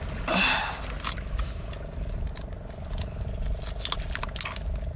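Small clicks and scrapes of hands working a deep-set fishhook and line out of a grouper's mouth, with a brief louder scrape about half a second in, over a low steady rumble.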